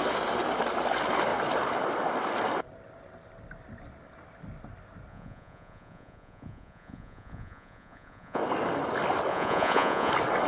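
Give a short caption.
Choppy sea water rushing and splashing around a sea kayak's bow, with wind on the microphone.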